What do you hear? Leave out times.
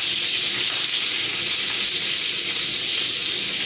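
Strips of bacon frying on a griddle: a steady sizzle with dense crackling spatter and a few sharper ticks scattered through.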